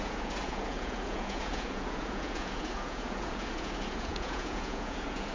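Steady background hiss of room and microphone noise, with a faint click about four seconds in.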